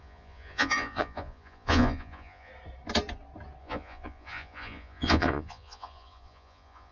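A stovetop kettle being lifted off a gas hob and handled, with about four sharp knocks and clinks of metal and crockery, the loudest a little over one and a half seconds in.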